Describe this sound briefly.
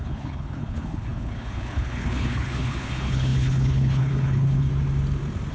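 Cars and a van driving over a railway level crossing, their engines running at low speed.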